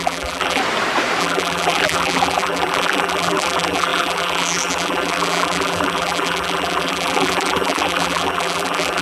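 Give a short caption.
Steady outdoor background rush of flowing stream water.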